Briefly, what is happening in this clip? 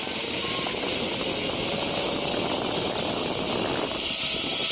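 Zip line trolley pulleys rolling along the steel cable with a whine, over a steady rush of wind on the microphone.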